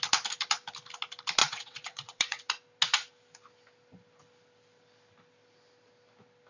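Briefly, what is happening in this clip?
Typing on a computer keyboard: scattered single keystrokes, a short flurry.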